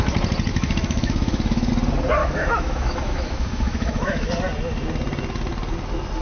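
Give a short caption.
Voices and a dog barking, with many short calls scattered through the first two-thirds, over a steady low rumble.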